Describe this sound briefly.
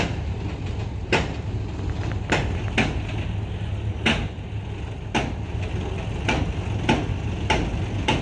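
A diesel truck engine idling steadily.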